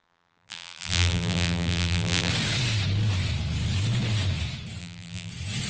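GM LS1 5.7-litre V8 starting for the first time after a brief crank: it catches just under half a second in and runs loud, its pitch swelling and falling about three times before it drops back near the end.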